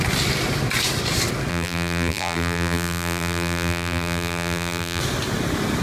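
Street-stall ambience: a steady low hum with a faint hiss, from the stall's deep-frying and the street around it, broken twice by short sharp clatters about a second and a half apart.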